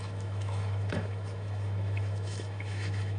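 A man chewing chips, the mouth sounds faint, over a steady low hum, with one sharp click about a second in.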